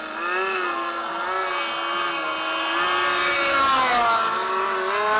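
Radio-controlled model airplane's motor and propeller running, its pitch wavering up and down with the throttle and then settling on a higher, steady note near the end.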